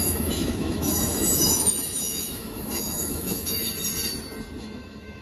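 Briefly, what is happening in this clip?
Amtrak bilevel passenger cars rolling over a road grade crossing.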